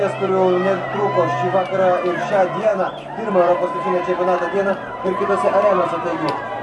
Lithuania, Utena, basketball on the big sreen
the firs lithuanian religion: basketball. European championship 2011: Lithuania - UK. This was shown on the big screen, outside. The closing minutes of the game.